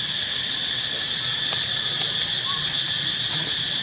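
Steady chorus of insects, a constant high-pitched drone.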